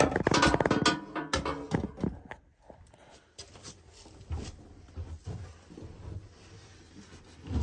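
Clattering handling noise and knocks as the camera and grease gun are moved about, with one heavy low thump a little past seven and a half seconds in.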